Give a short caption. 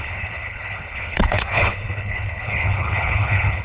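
Knocks and rubbing on a GoPro camera held close to a cat.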